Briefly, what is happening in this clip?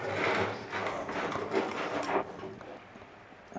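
Clinks, knocks and scraping of a measuring cup against a paint tin and plastic tub as two-pack epoxy paint is measured out for mixing.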